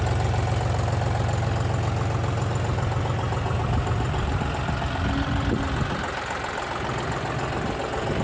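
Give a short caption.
John Deere 5050D tractor's three-cylinder diesel engine running steadily at idle, heard close to the engine bay.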